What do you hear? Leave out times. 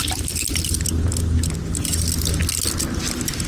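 Water splashing and dripping as a fish is lowered into shallow water on a metal chain stringer, with the chain clinking.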